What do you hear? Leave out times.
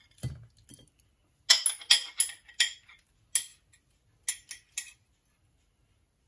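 Kitchen utensils clinking and scraping against a saucepan and a ceramic plate as instant noodles are served out, in scattered short clinks.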